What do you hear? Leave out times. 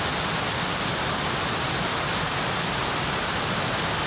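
Gentle waterfall on a stream, water pouring and splashing in a steady, unchanging rush.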